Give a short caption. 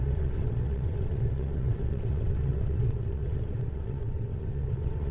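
Class 232 'Ludmilla' diesel locomotive's V16 engine running steadily under way, a deep, even drone with a steady hum above it, heard from inside the driver's cab.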